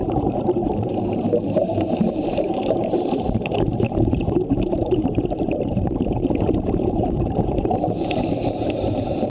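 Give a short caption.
Muffled underwater rumble picked up by a camera in its housing.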